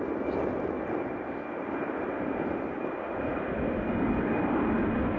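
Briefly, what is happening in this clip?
Boeing 737-800's twin CFM56 turbofans at takeoff thrust through the takeoff roll and lift-off.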